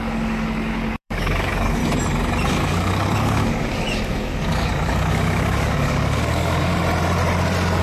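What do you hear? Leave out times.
Diesel engines of a backhoe loader and a Swaraj 744 XT tractor running steadily while the backhoe digs, with a few sharp knocks.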